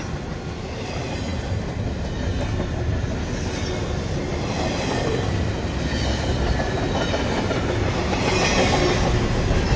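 Double-stack intermodal freight train's well cars rolling past close by: a continuous rumble of steel wheels on the rails, growing slightly louder toward the end.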